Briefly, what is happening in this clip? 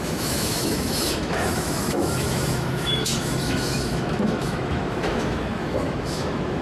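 Car-body conveyor machinery running on its rails: a steady mechanical hum with spells of hissing air and a few sharp metallic clunks.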